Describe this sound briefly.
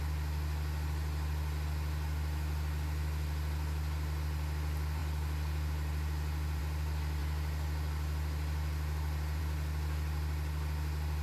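Diesel engine of a stopped passenger train idling with a steady low hum.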